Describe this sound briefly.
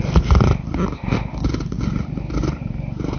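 Tabby cat purring close to the microphone, a steady low pulsing rumble.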